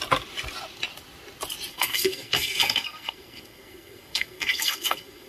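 A plastic Blu-ray case and its cardboard slipcover being handled: the case slid out of the sleeve, turned over and set down on the table. A scatter of light clicks, taps and rustles.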